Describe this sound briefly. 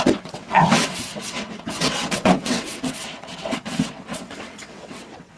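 Metal trash can and its handle hardware being handled on a workbench: scattered clicks, taps and knocks of metal.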